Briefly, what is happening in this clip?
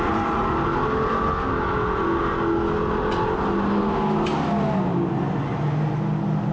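Go-kart's piped-in artificial engine sound, played from a speaker behind the seat, rising and falling in pitch with the throttle.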